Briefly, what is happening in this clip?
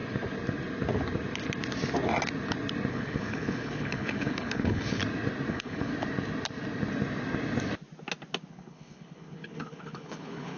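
Camp cooking gear being handled in a vehicle's storage drawer: scattered knocks and clatter of pots and containers.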